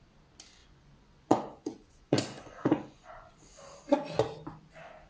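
A dog barking about six times in a quick, irregular series, the first bark about a second in. The barks are sharp and loud and fade quickly.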